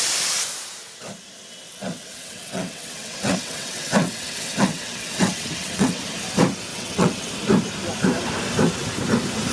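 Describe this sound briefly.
Steam hissing loudly and steadily from BR Standard Class 7 'Britannia' locomotive No. 70000 standing at the platform.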